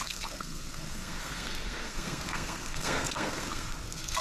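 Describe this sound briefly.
Water splashing in short bursts at the water's edge as a small hooked catfish is landed.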